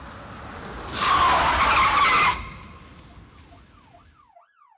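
A skidding car's tyres screeching loudly for about a second and a half, after the rising rush of the approaching car. Near the end an emergency-vehicle siren starts wailing rapidly up and down.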